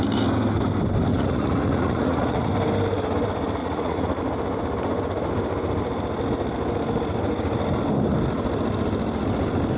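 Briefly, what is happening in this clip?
Stels 800D ATV engine running steadily on the move.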